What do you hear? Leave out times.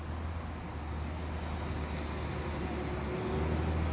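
Outdoor ambience: wind buffeting the microphone with a low rumble and a steady wash of road traffic.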